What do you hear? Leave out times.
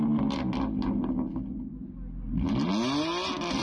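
BMW M4's twin-turbo straight-six, fitted with straight-pipe exhaust, free-revved repeatedly while parked. Loud rev blips rise and fall in pitch in several clusters, with the engine settling back to idle in between.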